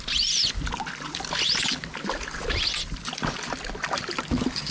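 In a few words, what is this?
fly line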